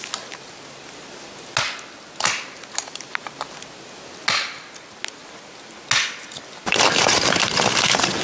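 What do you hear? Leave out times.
Hatchet chopping and splitting wood on a stump chopping block.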